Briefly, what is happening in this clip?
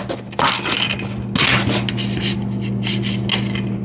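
Plastic DVD case being opened and handled: a handful of sharp clicks and snaps with softer scraping and rustling between them.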